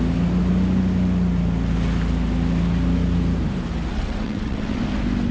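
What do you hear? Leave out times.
Personal watercraft (jet ski) engine running under way, its note dropping and rising again several times as the throttle eases and opens, with water rush and wind buffeting the microphone.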